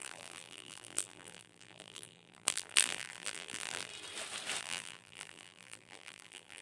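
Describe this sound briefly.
Clear plastic bags crinkling and rustling as they are handled and pulled from a cardboard parcel.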